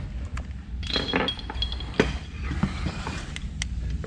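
Metal clinks and knocks as a hydraulic aircraft bottle jack and its handle are moved about and set down on a concrete floor: a few sharp clinks, the first, about half a second in, with a brief metallic ring.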